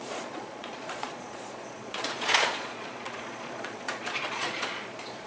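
Hands working a computer keyboard and mouse on a desk: scattered clicks and taps, with a louder rustling scuff nearly two and a half seconds in.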